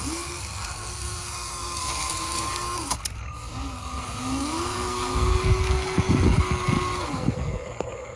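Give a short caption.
Huina 1593 RC excavator's electric motors whining in short runs, the pitch stepping up and down as the boom, arm, bucket and swing are worked one after another.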